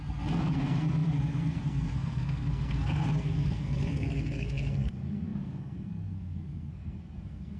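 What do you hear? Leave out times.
Classic cars' engines driving slowly past.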